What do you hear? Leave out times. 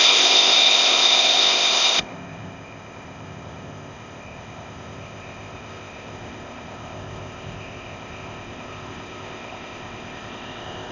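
F-35B Lightning II jet's F135 turbofan engine running at idle, a steady high whine over rushing jet noise. It is kept running during a hot-pit refuel.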